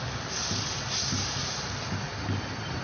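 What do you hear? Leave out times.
Butter and flour roux sizzling in a nonstick frying pan as a spatula stirs it.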